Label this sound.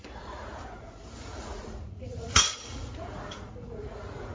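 barbell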